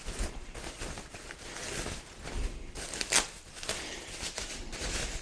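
Soft rustling of plastic packaging and light clicks from small plastic model parts being handled, with two sharper clicks, one just after the start and one a little past halfway.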